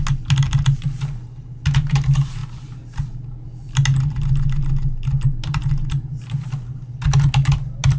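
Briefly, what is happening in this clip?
Typing on a computer keyboard: irregular runs of keystrokes with short pauses, over a steady low hum.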